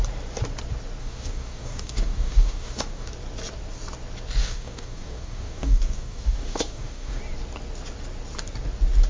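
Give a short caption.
Panini Prizm football cards being handled and set down on a tabletop: irregular light clicks and ticks of card stock, with soft thumps of the hand on the table.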